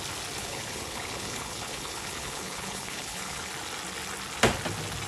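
Banana-and-jaggery halwa mixture simmering in a pan on low flame, a steady bubbling sizzle. One sharp knock about four and a half seconds in.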